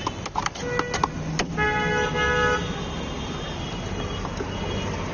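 Vehicle horn sounding once for about a second, about one and a half seconds in, over steady street traffic noise. A few sharp clicks come before it.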